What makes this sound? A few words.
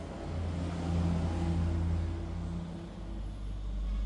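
vehicle engine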